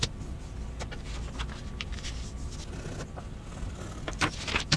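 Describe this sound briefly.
A sheet of paper is handled on a wooden tabletop: soft rustles and light taps.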